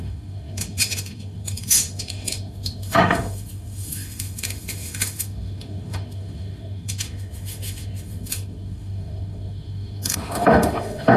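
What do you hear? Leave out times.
A utensil scraping and clinking against a glass bowl while food is stirred.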